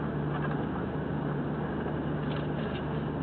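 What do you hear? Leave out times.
Car engine idling steadily, heard from inside the cabin as a constant low hum.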